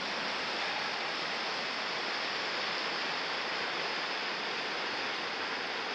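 Steady rush of a fast river running with white water, starting suddenly right at the beginning.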